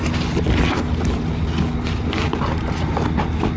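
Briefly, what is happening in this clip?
Books being stacked by hand into a fabric bicycle trunk bag: a series of irregular knocks and thuds as they are set in and shuffled.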